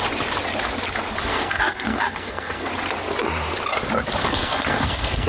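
A group of purebred Berkshire pigs grunting as they crowd in to feed, with many short scattered grunts and knocks.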